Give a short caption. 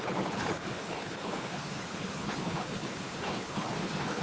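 Heavy rain and gusting wind in a summer thunderstorm, a dense steady hiss of downpour, with wind buffeting the microphone.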